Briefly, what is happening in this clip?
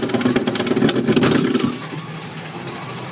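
Roller coaster car running along its track.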